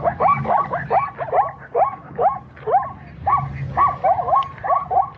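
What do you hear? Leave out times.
Zebra calling.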